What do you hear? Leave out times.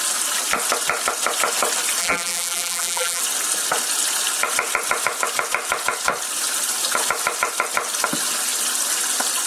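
Chef's knife chopping onion on a wooden cutting board.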